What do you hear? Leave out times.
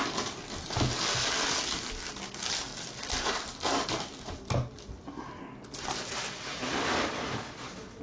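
Plastic foil wrappers of baseball card packs being torn open and crumpled, in irregular bursts of crinkling with sharp crackles.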